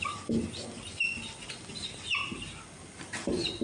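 Marker pen writing on a whiteboard, with faint short bird chirps and a few soft low thuds.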